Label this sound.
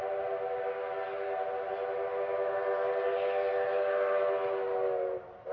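steam whistle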